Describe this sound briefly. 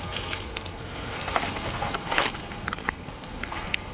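A hooked crucian carp splashing and thrashing at the water's surface as it is played on a float rod, several sharp splashes, the loudest a little before the fish is swung out of the water.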